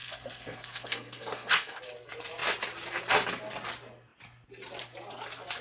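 Trading-card pack wrappers being torn open and crinkled by hand, with cards shuffled and handled: a dense run of irregular crackles and rustles.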